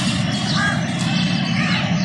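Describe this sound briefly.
Birds chirping and calling from the trees, with crows cawing among them, over a steady low hum.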